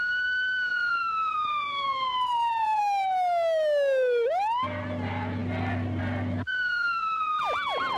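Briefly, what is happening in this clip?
Fire engine sirens on a Code 3 run. A wailing siren glides slowly down in pitch, shoots back up and glides down again.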